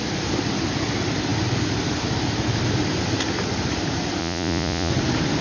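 Rushing water of a waterfall and rapids running high after heavy rain: a steady, even rushing noise.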